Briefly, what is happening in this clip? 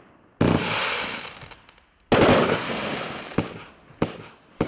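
A 100-shot, 30 mm consumer fireworks cake firing a fast, continuous string of bangs as its shots launch and burst.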